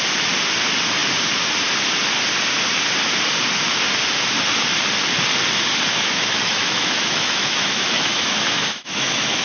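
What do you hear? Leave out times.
Steady rushing of a rain-swollen hill stream in spate, muddy floodwater pouring fast over rocks and down the slope.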